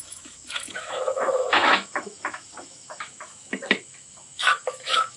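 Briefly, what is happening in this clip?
Pestle pounding chopped vegetables in a mortar.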